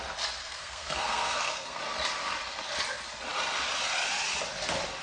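Radio-controlled toy Porsche Spyder's small electric motor and plastic gears whirring as it drives across a hardwood floor, with a few sharp knocks.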